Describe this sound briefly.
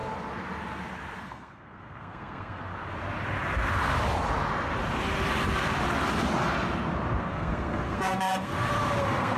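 Highway traffic: cars and semi-trucks passing close by one after another, each swelling and fading.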